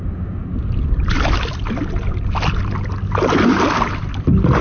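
A big flathead catfish thrashing at the surface beside a kayak as it is played boatside, splashing in three bursts, with a sharp smack just before the end that is the loudest sound.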